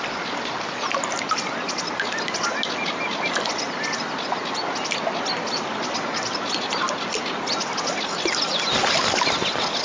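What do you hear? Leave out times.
Great crested grebe bathing: a steady run of small splashes, drips and patters of water as it dips and rolls to wash its feathers.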